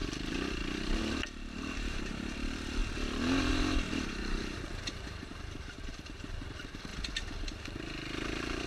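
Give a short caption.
Dirt bike engine running as it climbs a rocky trail, its revs rising and falling with the throttle. The bike clatters over stones.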